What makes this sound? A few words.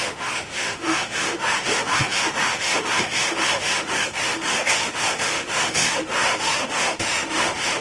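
sanding block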